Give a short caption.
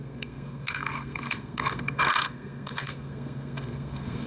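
Metal clicks and light scraping from the magazine of a Denix Luger P08 replica pistol being handled and pushed part way into the grip.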